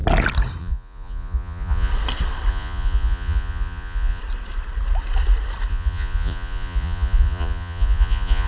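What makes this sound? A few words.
water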